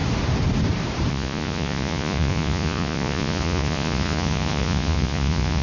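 Ocean surf breaking and washing up a sandy beach as a steady, loud wash of noise, with a low rumble of wind on the microphone.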